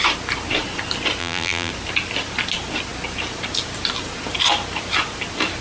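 A person chewing fried food close to the microphone: faint, irregular small clicks and crunches, the loudest about four and a half seconds in.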